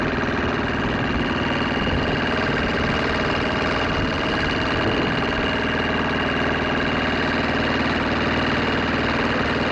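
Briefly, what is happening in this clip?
Wooden boat's engine running steadily under way, a constant drone with a steady pitch.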